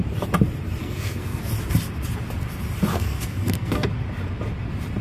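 Small wrench and screwdriver turning a mud-flap screw into a car's plastic wheel-well liner: a few scattered scrapes and clicks over a steady low rumble.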